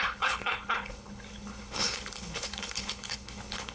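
A woman laughing, a run of about seven quick ha-ha pulses that grow weaker and die away after a second and a half, followed by faint scattered clicks.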